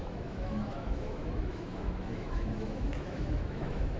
coming from Gautrain Station walking over into Park Station...